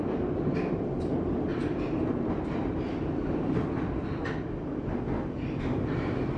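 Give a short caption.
Inside an 81-717.5 metro car running at speed through the tunnel: a steady, loud rumble of wheels and running gear.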